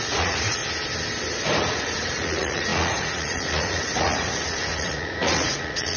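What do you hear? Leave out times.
Compressed-air gravity-feed spray gun spraying clear coat.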